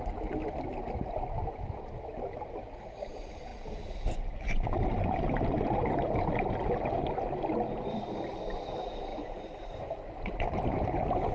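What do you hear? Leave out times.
Scuba diver breathing through a regulator underwater: a short hissing inhalation.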